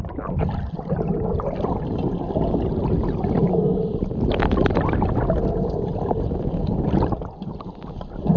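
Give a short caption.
Muffled, rumbling water noise of swimmers moving through a pool, heard through an underwater camera housing. Scattered sharp clicks and knocks come through it.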